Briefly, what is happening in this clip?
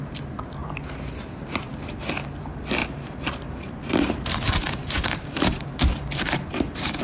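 Crumbly 'buckwheat' ice being bitten and chewed close to the microphone.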